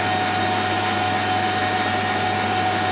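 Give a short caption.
Kenwood kMix stand mixer running steadily, whisking Swiss meringue buttercream, a constant motor hum.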